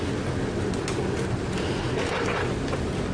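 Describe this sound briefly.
Scattered plastic clicks and knocks from a LEGO model rifle being handled.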